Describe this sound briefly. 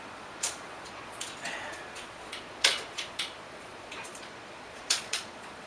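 Irregular light clicks and taps as the handle and flex of a 1959 Hoover Senior 638 upright vacuum cleaner are handled, with a few sharper clicks among fainter ones.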